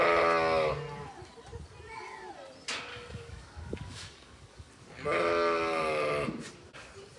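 Sheep bleating: two loud, steady calls, each about a second long, one at the start and one about five seconds in, with fainter sounds between them.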